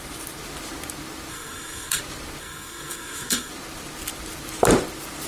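Small metallic clicks of pliers jaws and brass jump rings as a jump ring is worked closed: three sharp clicks about a second and a half apart, the last loudest, with a faint fourth just after, over quiet room tone.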